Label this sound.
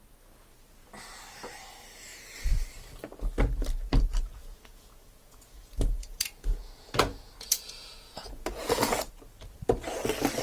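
plastic wrapping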